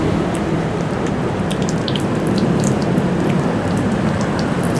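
Steady low hum in a car's cabin, with faint scattered crinkles and ticks from paper food wrapping handled while eating by hand.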